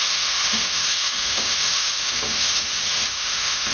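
Chopped tomatoes and curry leaves frying in oil in a non-stick wok with a steady sizzle, stirred with a wooden spatula.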